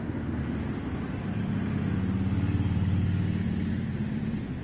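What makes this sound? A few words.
vehicle engine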